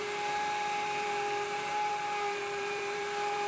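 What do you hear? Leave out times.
Table-mounted router running at speed with a steady high whine, its bullnose (round-nose) bit cutting a rounded hand-hold slot into a wooden cutting board.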